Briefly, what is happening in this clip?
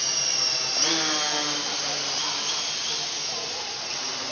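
Hexacopter drone's six electric motors and propellers whining in flight.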